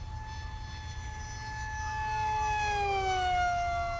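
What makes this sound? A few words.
RC plane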